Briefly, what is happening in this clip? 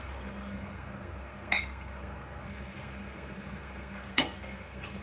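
Batter-coated green chillies frying in oil in a kadhai.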